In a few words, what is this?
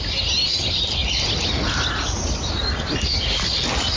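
rooster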